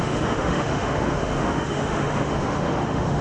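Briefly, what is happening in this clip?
Heavy wind noise on the microphone over a steady engine hum, recorded from a moving vehicle.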